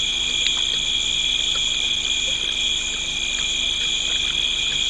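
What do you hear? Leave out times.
Steady chorus of night insects trilling at several high pitches.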